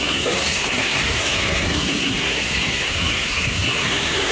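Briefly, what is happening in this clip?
High-pressure car-wash lance spraying foam and water onto a car's bodywork.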